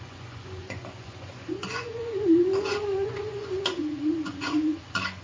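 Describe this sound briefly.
A steel ladle stirring and scraping thick masala in an aluminium pressure cooker, knocking against the pot several times.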